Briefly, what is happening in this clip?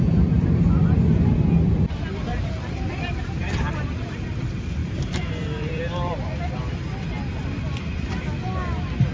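Airliner cabin noise: a steady low drone of engines and air flow. It grows louder.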